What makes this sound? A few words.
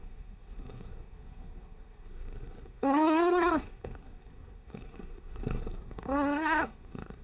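cat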